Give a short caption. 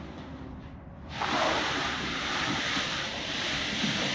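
A large flatbed tarp being dragged off the load and sliding to the ground.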